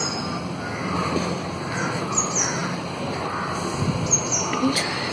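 Birds calling: short high chirps, several of them in pairs about two seconds apart, over a steady low background noise.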